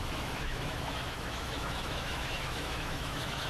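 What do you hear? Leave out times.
A large flock of seagulls calling over people chattering in Thai, with a steady low engine hum underneath.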